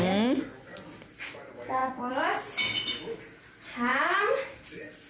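A spatula clinking and scraping against a nonstick frying pan as egg is pushed in around the bread, with a sharp clatter about two and a half seconds in. Three short wordless vocal sounds come in between: at the start, about one and a half seconds in, and about three and a half seconds in.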